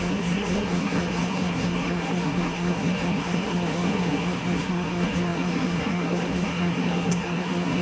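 Steady low hum of running room equipment, with a constant low tone, and faint rubbing of a cloth over plastic screwdriver handles.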